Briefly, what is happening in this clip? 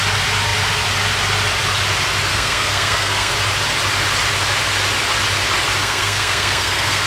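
Steady rushing water noise, unchanging throughout, with a low hum underneath.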